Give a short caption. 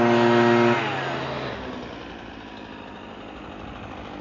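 Leaf blower running at a steady pitch.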